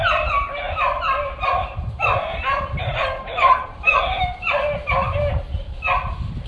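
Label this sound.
beagle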